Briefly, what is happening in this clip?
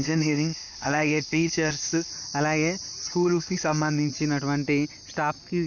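A man speaking Telugu in a steady narrating voice, over a constant high-pitched hiss.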